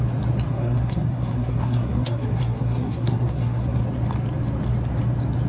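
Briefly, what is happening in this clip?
Cat eating wet minced venison from a bowl: a quick, irregular run of small wet clicks and smacks of chewing, over a steady low hum.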